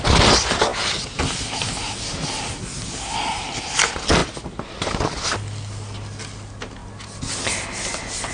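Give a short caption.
Hands rubbing and smoothing a sheet of paper pressed onto a gel printing plate to lift the print: soft, uneven paper rustling.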